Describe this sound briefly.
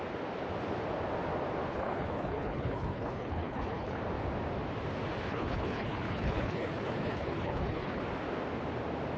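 Ocean surf washing onto a beach in a steady roar of breaking waves that swells and eases gently, with wind rumbling on the microphone.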